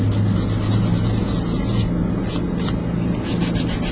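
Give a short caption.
Nail file rasping on a cured gel nail as it is filed to shape, in quick runs of short strokes.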